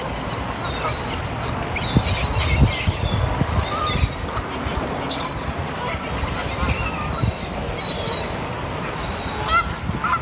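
A flock of Canada geese honking, scattered calls throughout, with a few short rising calls near the end.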